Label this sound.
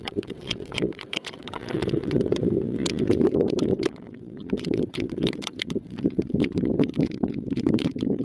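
wind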